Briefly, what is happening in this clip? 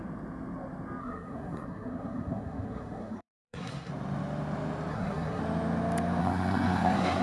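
Fire truck diesel engines. First a steady engine hum with a few short horn toots. After a cut, a fire engine's diesel accelerates hard.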